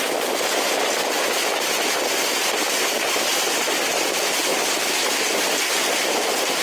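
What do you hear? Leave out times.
Wind buffeting the microphone and water rushing past the hull of a Tricat 25 Evolution sailing fast in a strong breeze and choppy sea: a steady rush with a rapid flutter.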